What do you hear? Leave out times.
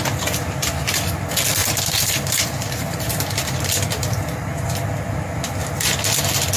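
Crinkling plastic packaging of processed cheese slices, handled and peeled open in irregular bursts of crackling, over a steady low hum.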